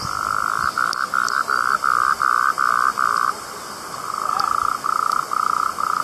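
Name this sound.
frog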